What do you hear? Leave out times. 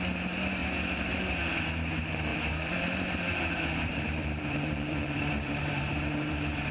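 Onboard sound of a sand rail driving over dunes: its engine runs at a fairly steady pitch with small shifts, over a steady rush of noise.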